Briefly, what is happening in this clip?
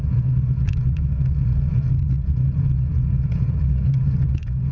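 Steady low rumble of wind and road noise on a camera carried along on a bicycle ridden at speed, with a few sharp clicks from bumps or the bike's parts.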